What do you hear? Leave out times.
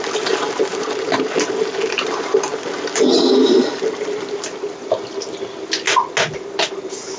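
A spoon stirring thick corn porridge in a metal pot and scraping it out into a clay bowl, with scattered sharp knocks and scrapes of the spoon against the pot.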